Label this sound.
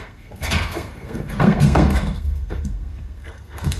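scuffing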